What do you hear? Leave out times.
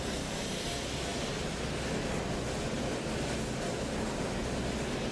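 Roller polishing machine for cutlery running steadily as forks clamped in a jig are worked against its rollers.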